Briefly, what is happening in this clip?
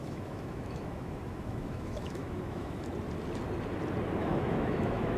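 Jet engine noise from a Boeing 787 rolling along the runway.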